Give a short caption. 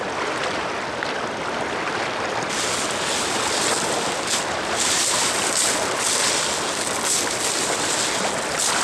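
Small waves washing steadily on a pebble shore.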